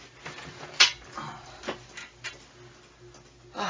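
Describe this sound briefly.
Heavy breathing after a bench-press set.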